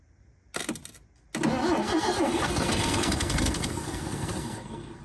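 A short spray of carb cleaner, then the Ford 300 inline-six cranks and fires on the carb cleaner, running in a rapid even beat with more spray hissing into the carburettor. It fades away over the last second or two as it dies down.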